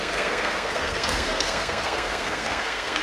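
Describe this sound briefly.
Spectators applauding steadily in a large hall, with faint distant voices underneath.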